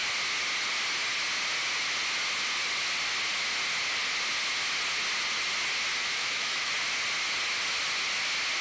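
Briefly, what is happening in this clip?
Copenhagen Suborbitals' BPM-5 bipropellant liquid rocket engine, burning ethanol and liquid oxygen, firing at steady full thrust on a static test stand. The exhaust gives a loud, even hissing rush with no change in level throughout.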